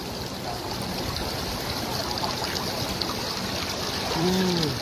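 Shallow river water running and trickling steadily around a sandbank. Near the end a man gives one short exclamation.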